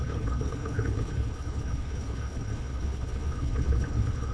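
Outdoor lakeshore ambience: a steady low rumble, with faint short bird chirps now and then.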